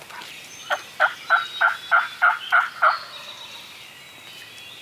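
A hunter's turkey call blown by mouth: a run of eight evenly spaced, turkey-like yelps, about three a second, lasting about two seconds.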